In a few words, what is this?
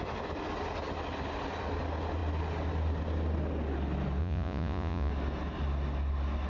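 train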